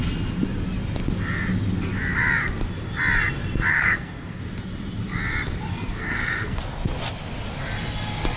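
A crow cawing six times, four harsh caws and then two more after a short pause. A single sharp knock comes about six and a half seconds in.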